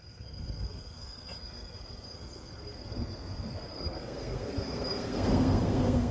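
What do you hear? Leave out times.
Diesel locomotive hauling a passenger train into the station.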